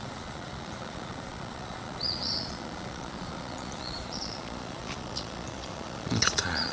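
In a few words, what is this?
barn swallow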